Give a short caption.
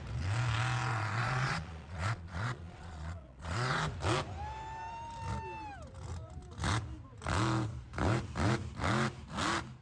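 Lifted mud truck's engine revving hard in rapid, repeated surges as it runs the freestyle track, with spectators' voices mixed in.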